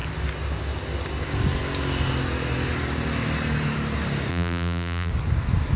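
A motor vehicle passing on a nearby road: its engine hum slowly falls in pitch as it goes by, together with a hiss that ends abruptly about five seconds in. Under it runs a steady low rumble.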